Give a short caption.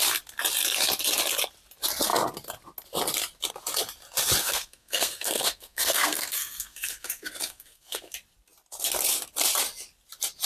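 Clear plastic bags crinkling and rustling in irregular bursts as diamond painting drill packets are handled and packed back into their plastic packaging.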